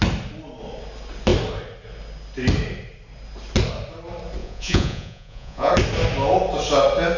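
Children doing backward-rolling breakfalls on a martial-arts mat: six sharp slaps of hands and bodies hitting the mat, about one a second.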